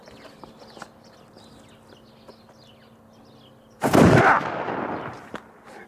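A single black-powder shot from a harquebus, an early muzzle-loading gun, about three and a half seconds in: a sudden loud blast that dies away over a second or so.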